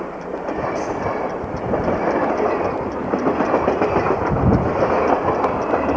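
Amtrak Pacific Surfliner passenger cars rolling past at speed, a steady rush of wheel and rail noise that grows slightly louder. Near the end the trailing F59PHI diesel locomotive comes by, adding a steady low engine hum.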